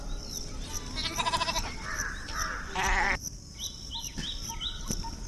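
An animal calls twice with a wavering cry, about a second in and again about two and a half seconds in, followed by four short falling bird chirps.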